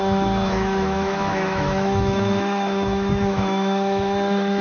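Chainsaw engine running at steady high revs, a constant buzz holding one pitch.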